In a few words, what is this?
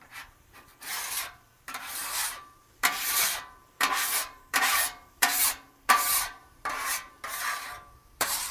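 griddle scraper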